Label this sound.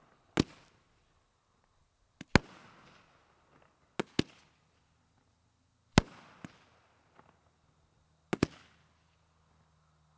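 fireworks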